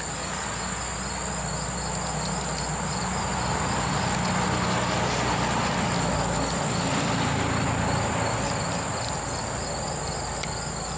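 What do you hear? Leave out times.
Insects chirping steadily.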